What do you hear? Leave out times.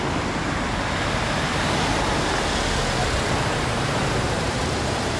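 Honda Monkey's Takegawa 107cc single-cylinder four-stroke engine idling steadily through an OVER Racing exhaust, a fast, even low exhaust pulse.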